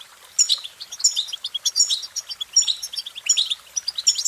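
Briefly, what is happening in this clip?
European goldfinch singing: a fast, continuous run of high chirps and short trills, in phrases broken by brief pauses.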